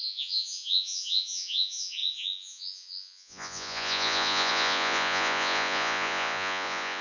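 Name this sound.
bird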